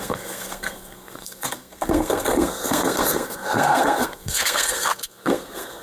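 Handling of a cardboard board-game box: rustling and scraping as the lid goes back on, with a few sharp knocks.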